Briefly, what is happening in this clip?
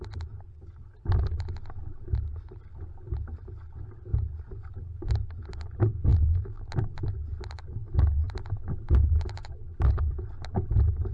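One-person outrigger canoe (va'a) paddled hard.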